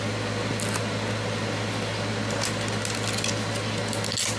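Steady low hum of room noise with a few faint light clicks, then near the end a brief, louder scratchy rustle of hands handling the plastic enclosure and its fittings.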